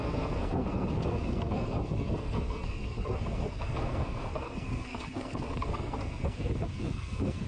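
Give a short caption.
Mountain bike riding fast downhill on a dirt singletrack: steady wind rush on the camera microphone over tyre rumble on the dirt, with frequent clicks and rattles from the bike over bumps.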